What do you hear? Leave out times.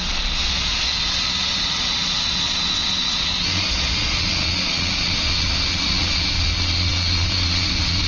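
Cordless drill driving a bolt through a recessed D-ring anchor point, in several runs.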